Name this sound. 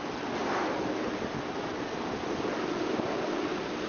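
ocean surf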